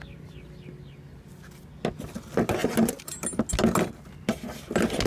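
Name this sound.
safety harness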